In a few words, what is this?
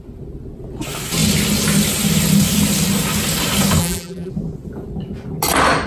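faucet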